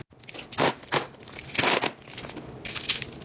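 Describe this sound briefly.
Frozen ice balls cracking and clattering as they are popped out of a plastic ice-ball mould tray and dropped into a plastic tub: a string of sharp, irregular cracks and knocks.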